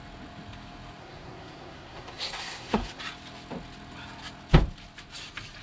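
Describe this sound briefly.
Household handling sounds inside a small camper.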